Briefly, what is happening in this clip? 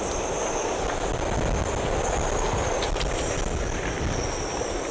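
Storm-force wind buffeting the microphone with a heavy low rumble, over a steady rushing hiss of wind and driving rain.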